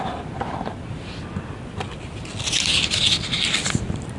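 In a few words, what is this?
paper tearing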